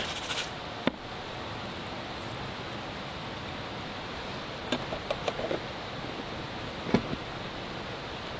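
Rice grains pouring from a bag into a metal mess tin for about a second, then a steady background hiss with a few light clicks and taps as the tin is handled and its lid is set on.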